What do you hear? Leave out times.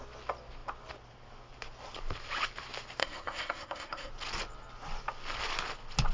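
A cat pawing and clawing at the fabric cover of a 'Catch Me If You Can 2' cat toy, its feather wand moving under the cover: irregular bursts of rustling and scratching, with sharp clicks.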